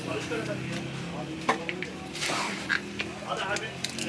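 A plastic squeeze bottle squirts mayonnaise in a few short sputtering spurts and clicks, over a steady murmur of background voices.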